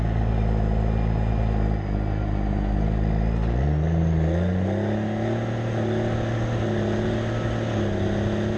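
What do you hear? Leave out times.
Case IH MX 150 tractor's six-cylinder diesel engine running steadily while pulling a disc harrow.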